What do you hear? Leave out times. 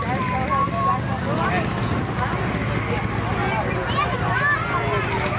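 Engines of slow-moving parade vehicles running steadily, a low drone, under constant crowd chatter and children's voices.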